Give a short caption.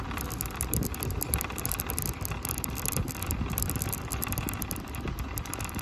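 Mobility scooter driving along a paved path: a steady rumble of the wheels and drive motor with a faint steady whine and small rattles.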